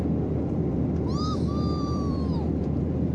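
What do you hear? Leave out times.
Steady airliner cabin noise in flight, a low engine drone under a rushing hiss.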